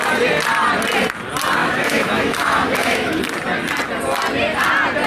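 A group of young performers clapping in a steady rhythm, about two claps a second, while shouting together in unison.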